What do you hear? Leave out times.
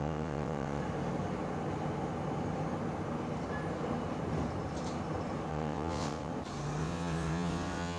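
MAZ-105 articulated city bus's diesel engine running steadily under way, heard from inside the passenger cabin, with a few short knocks.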